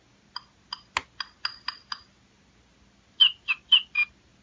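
Toy hatching egg: the chick inside pecks at its plastic shell with seven quick taps, then gives four short high chirps.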